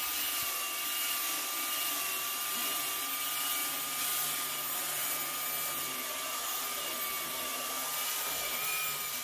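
A corded belt sander runs steadily on the top of a 2x4 wooden bench, sanding down its high spots to level it. It is a constant grinding rush with a steady motor whine.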